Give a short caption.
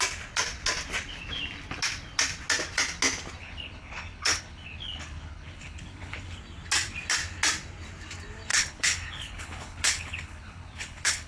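A round-headed mallet striking a wood chisel as it cuts into a teak root: sharp knocks in irregular quick runs of a few strikes, a few dozen in all. Birds chirp faintly between the strikes.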